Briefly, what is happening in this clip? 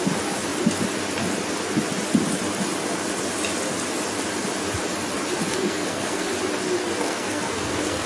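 Sliced onions sizzling steadily in hot oil in a frying pan, with occasional knocks and scrapes of a wooden spatula stirring them against the pan.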